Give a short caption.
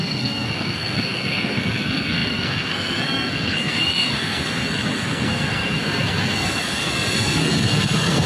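Aircraft engines running on an airfield.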